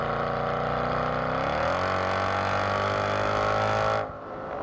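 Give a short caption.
Mercedes-Benz CL63 AMG's naturally aspirated V8 on its stock exhaust, heard from inside the cabin under hard acceleration, the revs climbing steadily.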